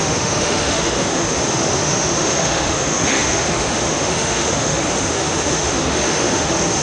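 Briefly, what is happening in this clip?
Small electric motors in a found-object sound sculpture running continuously: a steady whirring noise with a high, slightly wavering whine over it.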